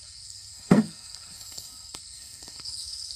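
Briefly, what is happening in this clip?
Steady high-pitched insect chorus, crickets or cicadas.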